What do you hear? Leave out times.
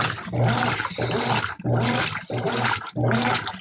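Brastemp 15 kg top-load washing machine agitating a load.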